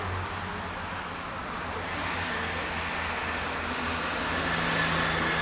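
Motorway traffic: US Army military trucks and cars passing on the road below, a steady engine drone under tyre noise, with a low engine hum growing stronger near the end.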